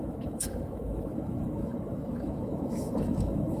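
Steady road noise inside a moving car's cabin: tyres on asphalt and the engine's low hum, with a brief click about half a second in.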